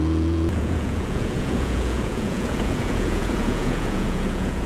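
Yamaha 9.9 hp outboard running at speed on a jon boat. Its steady engine tone is heard at first, then under a second in it is covered by a loud, even rush of wind on the microphone and water noise.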